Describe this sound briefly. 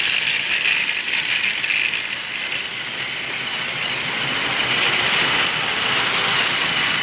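Battery-powered Thomas & Friends toy trains running on plastic track.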